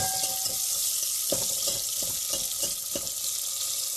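Chopped tomatoes, green chillies and onion sizzling in hot oil in an aluminium pan, with a steady hiss. A metal spoon stirs them and knocks and scrapes against the pan several times.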